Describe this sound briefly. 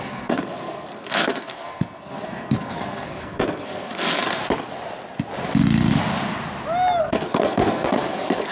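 Aerial fireworks going off: a string of sharp, irregular bangs from bursting shells with hissing crackle between them.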